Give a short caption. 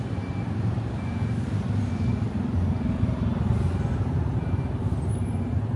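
Car driving through city traffic at night, with a steady low rumble of engine and road noise. A faint high beep repeats at an even pace, and a few brief high tones from the surrounding traffic cut through.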